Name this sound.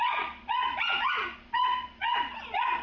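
puppy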